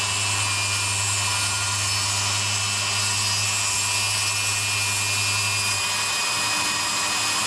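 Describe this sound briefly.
Milwaukee table saw running under load while ripping a long pine board, the blade cutting steadily through the wood.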